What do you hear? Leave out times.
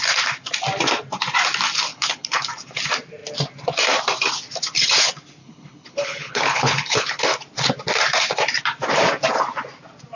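Hockey card pack wrappers and cardboard boxes being torn open and handled: irregular runs of crinkling, ripping and rustling in clusters, with short quiet gaps between.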